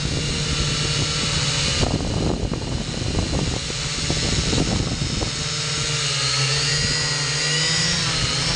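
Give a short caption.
Xtreem Fly Eye camera drone's electric motors and propellers whining in flight, heard from its onboard camera, the pitch stepping up and down as the throttle changes, over a rushing noise.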